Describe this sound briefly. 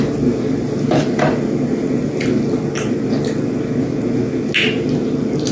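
Scattered sharp clicks of a metal knife and fork striking the metal pan while cutting food, about seven in all.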